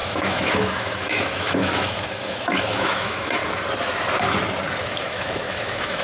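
Spatula scraping and knocking against the pot while marinated chicken is stirred into hot oil, over a steady sizzle. The scrapes come about once a second.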